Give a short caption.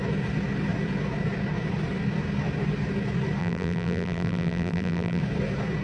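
Steady low mechanical hum with a thin, high steady tone above it, unchanging throughout.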